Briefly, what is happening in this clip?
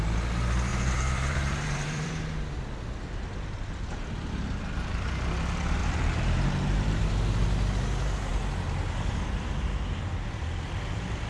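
Passing street traffic: car and van engines come and go in waves, their pitch rising as they pull away.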